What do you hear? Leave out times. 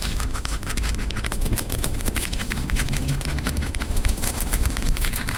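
Ground squirrel chewing a dandelion stalk and flower close to a microphone: rapid, irregular crisp clicks and crunches, over a low rumble.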